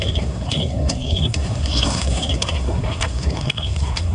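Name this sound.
insect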